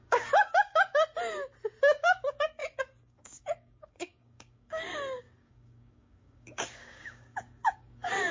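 A person laughing in quick, repeated bursts of giggles, on and off, with a few sharp clicks in between. The sound cuts off suddenly near the end.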